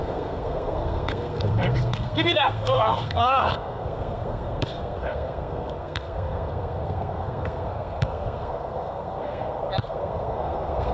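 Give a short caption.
Volleyball being knocked back and forth in a beach volleyball rally.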